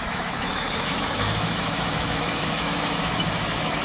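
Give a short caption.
Kubota farm tractor's diesel engine running steadily under load as it drives through a flooded, muddy paddy, with water and mud churning around the wheels.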